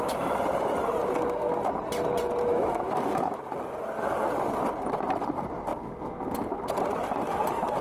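FIRST Robotics Competition robot driving fast across carpet, its drive motors and wheels running with frequent knocks and clatters.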